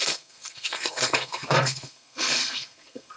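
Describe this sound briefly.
Packaging crinkling and tearing in irregular bursts as a box of 2016-17 Upper Deck SP Authentic hockey cards is opened and its wrapped packs are lifted out.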